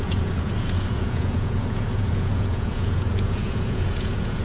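Charcoal barbecue grill with pork skewers over hot coals: a steady rushing noise under a constant low hum, with a few faint crackles.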